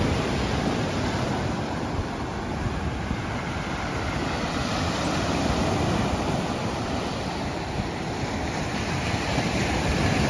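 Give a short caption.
Waves breaking on a sandy beach, a steady surf wash mixed with wind rumbling on the microphone.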